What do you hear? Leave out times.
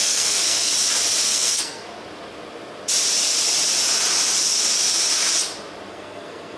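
Gravity-feed spray gun hissing as it sprays polyester primer.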